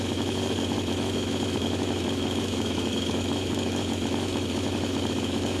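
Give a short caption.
Yamaha XS650 parallel-twin engine of a vintage racing sidecar idling steadily, with a few brief throttle blips that fall back to idle.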